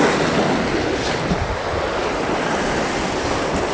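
Sea surf washing over shoreline rocks, with wind buffeting the microphone.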